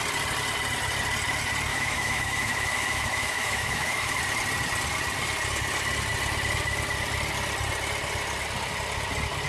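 Yamaha FZ1 Fazer's inline-four engine idling steadily, with a thin high whine held over the low rumble.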